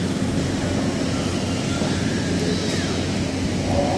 Soundscapes > Urban
Loud India (Baby don't cry)
bells, Hindu, Hinduism, Temple, Yoga